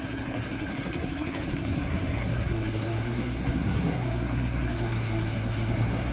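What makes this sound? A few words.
crane engine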